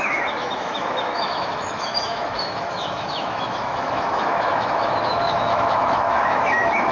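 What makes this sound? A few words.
bird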